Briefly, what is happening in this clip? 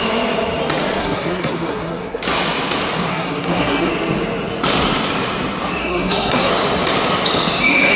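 Badminton rackets hitting shuttlecocks across several courts in a sports hall: sharp, irregular smacks with a short echo, a few shoe squeaks on the court floor, and voices in the background.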